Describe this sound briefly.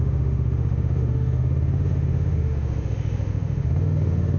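Yamaha MT-07 (FZ-07) 689 cc crossplane parallel-twin engine and exhaust under way in city riding.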